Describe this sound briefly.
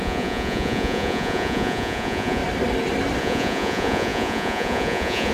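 Intercity passenger coaches rolling past close by as a departing train gathers speed.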